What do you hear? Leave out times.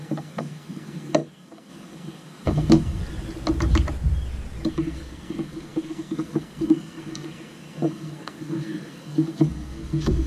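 Scattered metal clicks and taps of a folding hex-key set turning Allen screws in a stainless outrigger mount.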